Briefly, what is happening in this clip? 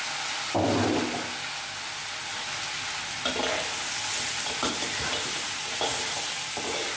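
Corn-flour-dusted crabs frying in very hot oil in a steel wok.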